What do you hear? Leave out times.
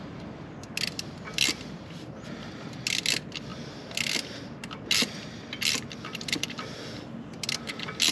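Metal hand tools clinking and scraping against metal, in short irregular clicks.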